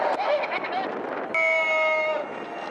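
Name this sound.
gunfire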